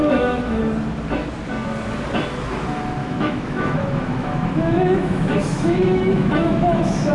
U Eberswalder Str. (Berlin), Berlin, Deutschland - UEberswalderStrasse20220408
8 April 2022